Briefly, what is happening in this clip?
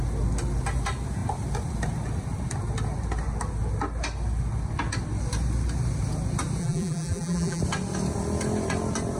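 Pad thai noodles and eggs frying on a large, flat, oiled street-food wok, with metal ladle and spatula clinking and scraping on the pan now and then, over a steady low rumble.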